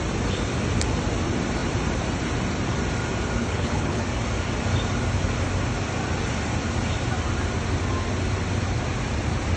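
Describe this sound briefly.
Steady low rumble of idling buses at a bus interchange, with a constant hiss of background noise over it.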